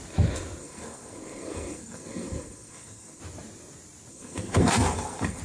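Dull thumps of a small toy football hitting the wall and carpeted floor: one at the start, then a short cluster of thumps and bounces about four and a half seconds in.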